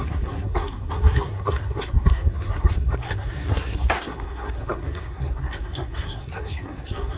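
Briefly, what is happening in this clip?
A dog panting as it runs close ahead, over irregular footfalls and a low rumble from walking with the microphone.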